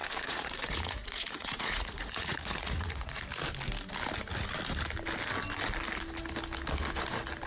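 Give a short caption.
Funyuns snack bag crinkling and crackling as hands tear it open at the top and handle it.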